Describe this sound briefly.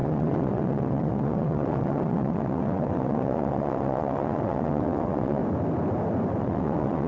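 Rocket engines at launch: a loud, steady roar that holds constant without letting up.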